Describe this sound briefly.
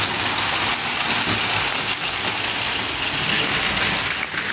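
Plarail Advance battery-powered toy Shinkansen trains running on plastic track: a steady whirring of small geared motors mixed with the rattle of wheels on the plastic rails.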